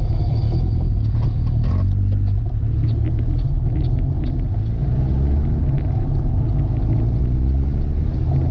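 Road traffic heard from a moving bicycle: a steady low rumble of riding and traffic noise, with a motor vehicle engine rising in pitch around the middle.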